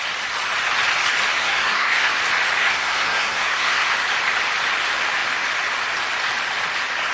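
Audience applauding: dense, steady clapping that starts suddenly and eases off slightly toward the end.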